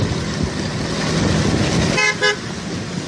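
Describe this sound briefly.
Road traffic heard while riding: steady engine and rushing noise.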